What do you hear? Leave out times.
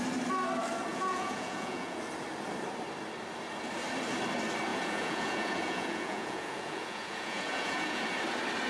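Passenger coaches of an electric-hauled intercity express rolling past as the train pulls away: a steady rumble of wheels on rail with a high, steady ringing over it. It swells and eases as each coach goes by.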